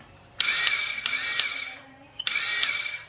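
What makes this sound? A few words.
hydraulic pump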